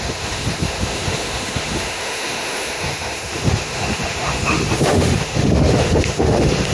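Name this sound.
wind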